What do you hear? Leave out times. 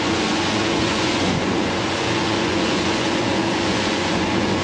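Kevlacat 2400 power catamaran running at speed: a steady engine drone under the rush of wind and water along the hull.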